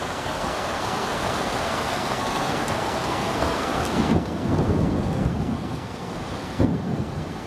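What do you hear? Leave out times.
Heavy rain pouring onto a flooded road, with cars ploughing through the floodwater.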